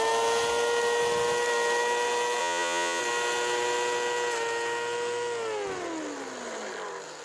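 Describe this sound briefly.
Motor whine of a 16mm-scale garden railway rotary snow plough.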